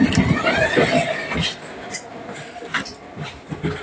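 Inside a passenger train carriage: background voices with scattered clicks and rattles, and a short rising whine in the first second or so.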